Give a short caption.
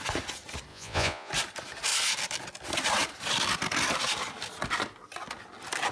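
Cardboard packaging rubbing and scraping against a plastic toy clubhouse as it is pulled out of its box, with an occasional knock.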